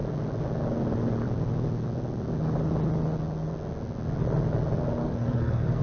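Steady low drone of a Douglas Dakota's twin radial engines heard inside the cabin in flight, swelling and easing slightly.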